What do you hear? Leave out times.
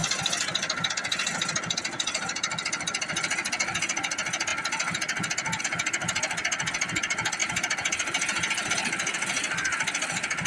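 Massey Ferguson 265 tractor's four-cylinder diesel engine idling with a steady, rapid clatter.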